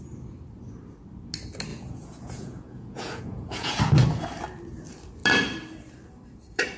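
Aluminium case of a Xiaomi Mijia Wiha 24-in-1 precision screwdriver set being handled and slid open: a couple of light clicks, a sliding scrape as the bit tray comes out of its sleeve, then a sharp metallic knock about five seconds in and two more clicks near the end.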